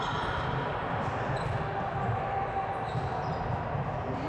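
Indoor gym during a volleyball game: a steady din of play, with a couple of sharp ball-contact smacks about a second in.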